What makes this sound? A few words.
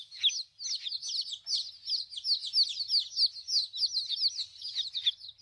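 chicks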